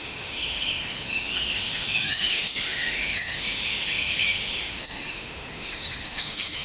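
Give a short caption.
Several songbirds singing together in a dense, overlapping chorus of chirps, short phrases and fast trills.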